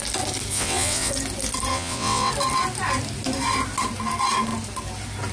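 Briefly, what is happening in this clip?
An egg-coated bread slice sizzling and crackling as it fries in oil in a pan, with metal tongs clicking against the pan as the slice is moved and lifted.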